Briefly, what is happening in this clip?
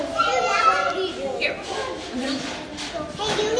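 Children playing and talking with overlapping voices, in a large indoor room.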